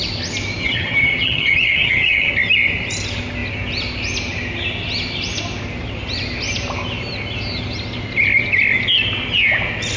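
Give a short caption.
Small birds chirping and twittering.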